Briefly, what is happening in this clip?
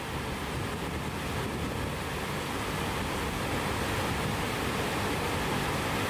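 Water rushing over the falls at Dundee Dam on the Passaic River: a loud, steady, even rush with no break.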